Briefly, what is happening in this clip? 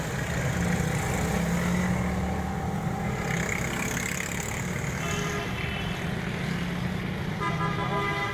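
Road traffic running steadily past.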